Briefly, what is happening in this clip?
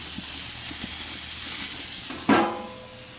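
Bacon-wrapped chicken thighs sizzling on the hot grate of a Camp Chef sear box, a steady hiss of searing fat.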